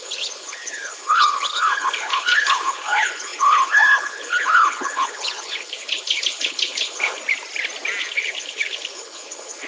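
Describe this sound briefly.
Several wild birds singing and calling.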